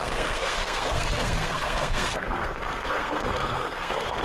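People wading through thigh-deep flowing stream water, with irregular splashes and sloshing from their legs over the steady rush of the water. About halfway through, the sound turns duller.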